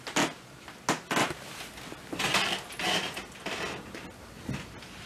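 Homemade cardboard Rube Goldberg machine running: a few sharp knocks and clatters of its parts and balls, with a longer rattling stretch around the middle.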